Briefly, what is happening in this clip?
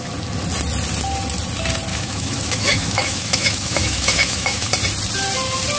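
Sliced onion, red chilli and red bell pepper sizzling in hot oil in a wok while being stir-fried, with a metal slotted spatula clicking and scraping against the wok.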